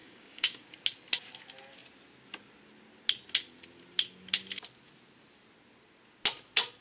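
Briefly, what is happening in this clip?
Hand tools and bolts clinking and clicking on metal while the engine mounting is bolted back onto the cylinder head.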